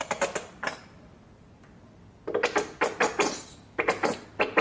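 Thin plastic cup crinkling and crackling as it is squeezed in a gloved hand, in several short bursts of quick clicks.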